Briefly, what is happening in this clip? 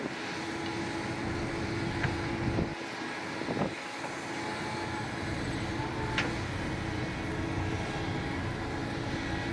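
Doosan crawler excavator's diesel engine running steadily under digging load, with a steady whine over it and a few sharp knocks as the bucket digs and loads dirt into a dump truck.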